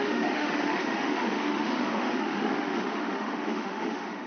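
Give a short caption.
Passenger train carriages rolling slowly past a station platform.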